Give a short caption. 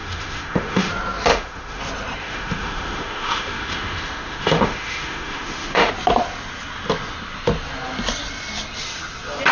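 Cardboard trading-card boxes being handled and slid open: scattered light taps and clicks.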